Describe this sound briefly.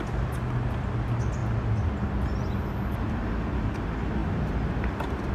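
Tennis rally on a hard court.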